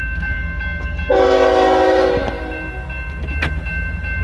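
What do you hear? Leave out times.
Union Pacific diesel locomotive's multi-chime air horn sounding for a grade crossing.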